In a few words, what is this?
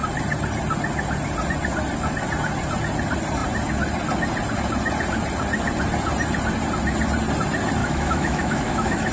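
diesel engine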